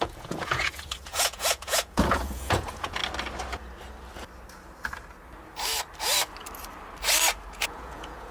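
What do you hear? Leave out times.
A run of separate clicks, knocks and clatters of tools being handled: a power drill and a plastic Bosch drill-bit case with its bits. There is no steady drilling.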